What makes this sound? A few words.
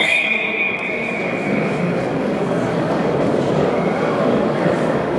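whistle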